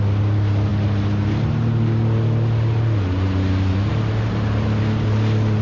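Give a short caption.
Sea-Doo jet ski engine running under way, its pitch rising and dipping a few times with the throttle, over the rush of water and wind.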